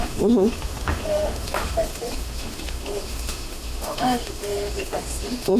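Meat sizzling as it browns in oil in a pot on a gas stove, stirred with a wooden spoon, with a couple of sharp clicks about a half and one and a half seconds in.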